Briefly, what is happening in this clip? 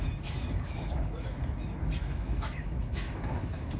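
Steady low rumble of a moving ScotRail passenger train heard from inside the carriage, with scattered clicks and rattles.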